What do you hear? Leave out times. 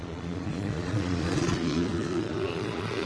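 Limited late model stock car engines running around the oval. Their pitch rises and falls, and the sound swells and fades several times as the cars pass.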